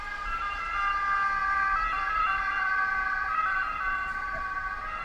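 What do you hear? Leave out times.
Brakes squealing on a train as it slows, several high tones held together and stepping up and down in pitch over a low rumble.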